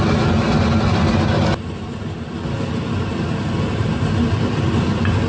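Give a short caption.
Steady low machine hum with a drone of low tones.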